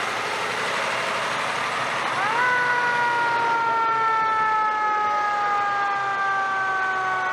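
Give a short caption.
Parade fire trucks passing with engines running.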